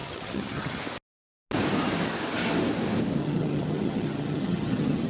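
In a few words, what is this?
thunder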